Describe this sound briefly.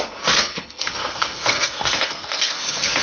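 Cardboard box and thin moulded plastic tray of a toy power tool play set being handled and opened: a busy run of crinkling, rustling and clicking plastic.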